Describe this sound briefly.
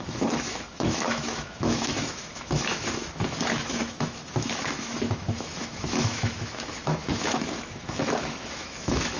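Hands kneading and squeezing a large mass of white foamy slime.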